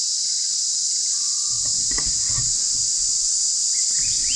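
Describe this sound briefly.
Steady chorus of insects shrilling high up, with no break.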